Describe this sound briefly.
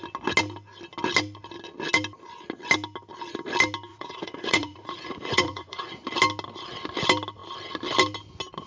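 Homemade slide hammer, a sledgehammer head welded to a length of 1.5-inch steel pipe, driving a steel fence T-post into the ground.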